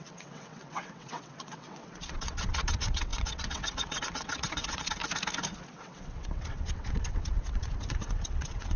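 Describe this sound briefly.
Hand ratchet clicking in quick runs, worked back and forth in short strokes to loosen the hub-to-knuckle bolts.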